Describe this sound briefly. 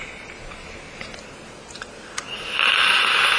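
Two long draws on an IPV3 box mod fitted with a 0.3-ohm sub-ohm atomizer and fired at about 35 watts. Each opens with a click.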